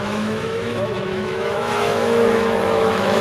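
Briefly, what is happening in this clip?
A pack of Super Stock four-cylinder dirt-track race cars running hard around the oval, several engine notes overlapping and rising and falling in pitch.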